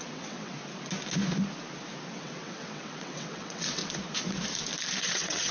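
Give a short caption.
Plastic shrink wrap crinkling and crumpling as it is slit with a utility knife and peeled off a cardboard product box.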